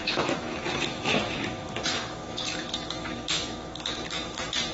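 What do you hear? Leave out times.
Boiled crawfish being cracked and peeled by hand: faint, irregular crackles and snaps of the shell.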